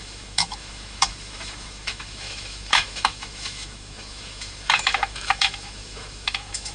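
Scattered sharp clicks and taps of small fly-tying tools handled at the vise. The loudest click comes a little over two and a half seconds in, and a quick cluster follows about four and a half to five and a half seconds in.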